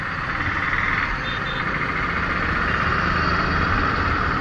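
Motorcycle riding along in city traffic: steady engine and road noise, with two faint short high beeps about one and a half seconds in.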